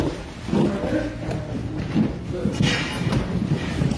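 Cardboard boxes being moved and opened: a few scattered thumps, the loudest right at the start and another about three seconds in, over faint background chatter.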